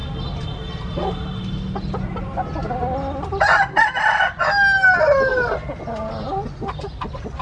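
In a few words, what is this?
rooster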